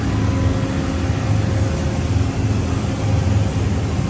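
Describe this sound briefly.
Makino a71 horizontal machining center running a program: a steady mechanical hum and hiss with a few faint low tones held throughout.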